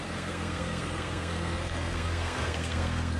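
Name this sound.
vehicle engine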